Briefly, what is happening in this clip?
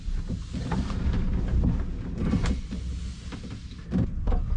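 Heavy sailboat gearbox being lowered by block and tackle and set down on wooden blocks: irregular knocks, clunks and scrapes of metal and rigging as it is guided down.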